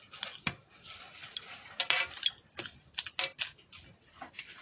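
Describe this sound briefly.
Fingers mixing rice by hand on a plate, with irregular sharp clicks and taps as the fingers strike the plate.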